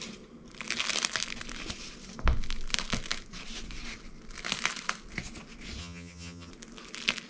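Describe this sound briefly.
Crisp crackling and rustling from the crust of a homemade sourdough loaf.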